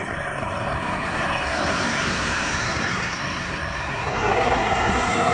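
A radio-controlled model jet's miniature turbine engine running as the jet taxis: a steady rushing blast with a thin, very high whine that sags a little in pitch and climbs back.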